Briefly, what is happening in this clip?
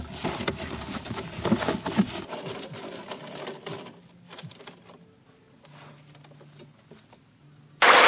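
Broken stones clattering and scraping as they are handled and laid into a pit, with a few louder knocks of rock on rock.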